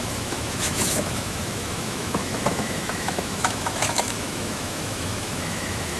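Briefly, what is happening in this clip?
Light clicks, taps and rustles of packaging and camping gear being handled on a folding camp table.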